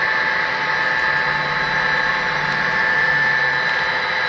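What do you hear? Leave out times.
Model train running along its track: a steady whine from the locomotive with the continuous rolling of the cars' wheels on the rails.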